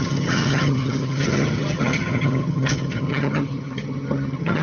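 JCB 3DX backhoe loader's diesel engine running steadily while soil and stones pour from the bucket and the bucket and arm rattle and knock, with one loud metallic clank near the end.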